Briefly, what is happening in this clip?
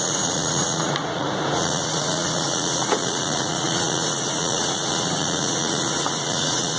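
Mech-India MiniCobum centerless OD burnishing machine running as stepped shafts are burnished: a steady low hum under a wider mechanical noise.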